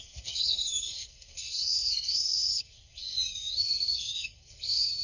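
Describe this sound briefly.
Bald eagle eaglet's food-begging calls.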